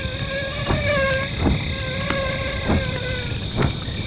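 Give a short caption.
Night-time ambience of crickets chirping steadily.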